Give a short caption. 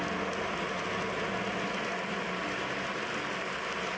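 Stick welding arc crackling and hissing in one continuous, steady run as the electrode burns along the joint.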